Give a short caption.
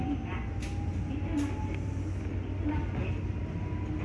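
Electric train running with a whine that rises slowly and steadily in pitch as it picks up speed, over a steady low hum. A few sharp clacks come from the wheels passing over rail joints.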